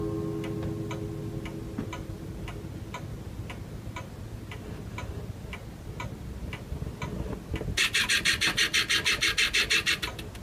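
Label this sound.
servo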